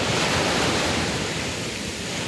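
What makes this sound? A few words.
ocean waves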